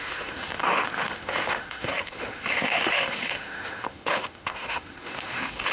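A yellow padded mailer being handled and opened, with irregular crinkling and tearing rustles and small clicks. The loudest bout is about two and a half seconds in.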